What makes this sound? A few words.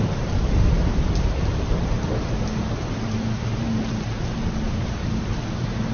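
thunderstorm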